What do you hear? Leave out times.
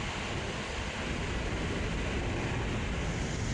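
Seljalandsfoss waterfall close by: a steady rushing of falling water, with wind and spray buffeting the microphone.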